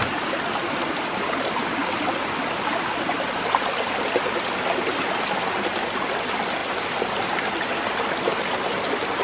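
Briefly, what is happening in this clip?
Shallow rocky stream running steadily over stones, an even rush of flowing water.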